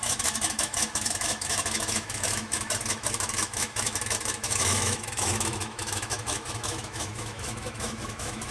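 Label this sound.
car engine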